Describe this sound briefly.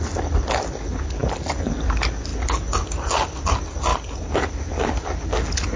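Close-up eating sounds of mutton curry and rice eaten by hand.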